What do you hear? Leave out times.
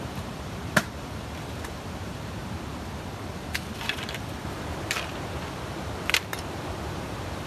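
Bamboo poles knocking and cracking as they are split and handled.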